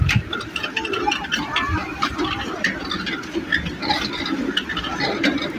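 Small ride-on park train car clicking and rattling as it rolls along its narrow track, a string of irregular sharp ticks.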